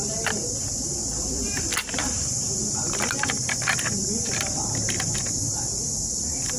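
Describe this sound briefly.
A steady high-pitched chorus of crickets, with sharp clicks and knocks scattered through it, a few of them much louder than the rest.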